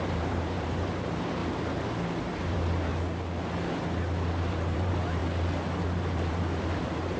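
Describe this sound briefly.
Tour boat's motor running steadily with a low hum, under a constant rush of water and wind noise as the boat moves along the river.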